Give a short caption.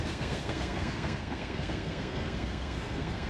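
Freight train wagons rolling past close by: a steady heavy rumble with a rapid clickety-clack of wheels over the rail joints.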